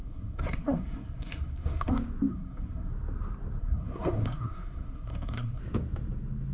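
Paint protection film being pressed down and worked by hand on a truck fender edge: scattered crinkles, rubs and small clicks of the plastic film, over a low steady hum.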